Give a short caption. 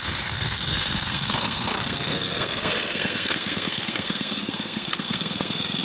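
Saito FG-30 30cc four-stroke gasoline engine in a radio-controlled Hawker Hurricane model, running in flight. Its note rises and falls in pitch as the plane flies past and turns away, several times.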